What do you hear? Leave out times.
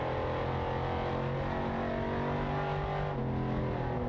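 Short-track stock-car racing truck's engine under racing throttle, heard from inside the cockpit. Its pitch climbs and falls several times as the truck accelerates down the straights and lifts for the turns.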